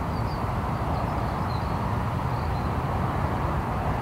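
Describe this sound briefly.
Steady outdoor background noise, a low rumble under an even hiss.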